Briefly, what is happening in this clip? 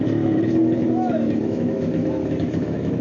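Street traffic: motor vehicle engines, motorcycles among them, running steadily close by, with voices mixed in.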